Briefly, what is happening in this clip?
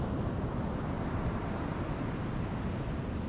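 Ocean waves washing on a sandy beach, with wind rumbling on the microphone.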